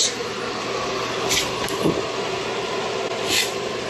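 Steady hum of a ceiling fan running in a small bedroom, with three short soft knocks about a second and a half, two seconds and three and a half seconds in.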